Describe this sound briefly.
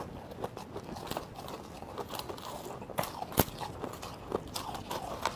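Biting and chewing mouthfuls of crushed frost ice and thin ice pieces.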